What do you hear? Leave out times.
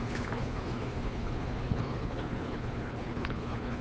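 Steady low mechanical drone holding a constant pitch, with a few faint clicks.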